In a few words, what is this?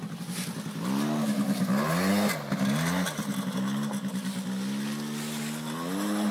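ATV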